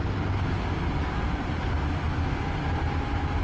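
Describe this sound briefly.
Diesel engines of heavy earthmoving machinery, a bulldozer and a dump truck at work, running steadily under load.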